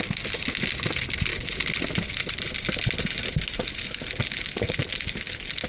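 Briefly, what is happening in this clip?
Underwater ambience heard through a camera's waterproof housing: a steady hiss full of dense, irregular crackling clicks from the reef.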